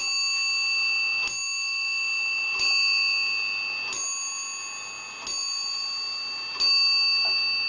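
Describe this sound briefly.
Warmink (Wuba) Zaanse wall clock with an 8-day Atlas movement, striking on its bell.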